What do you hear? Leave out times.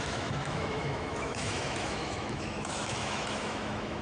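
Badminton rally: sharp racket strikes on the shuttlecock at irregular intervals.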